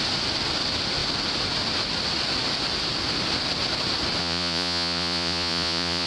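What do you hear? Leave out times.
Whitewater rapid: a river pouring through a heavy stretch of standing waves and holes in a steady, unbroken rush of water.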